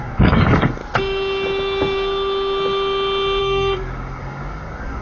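A sudden loud crash of a vehicle collision, then a car horn sounding on one steady note for about three seconds before cutting off sharply.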